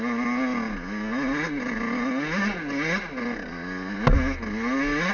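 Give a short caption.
Fantic 50 Scuderia's small two-stroke engine revving up and down over and over as the enduro bike rides a dirt trail.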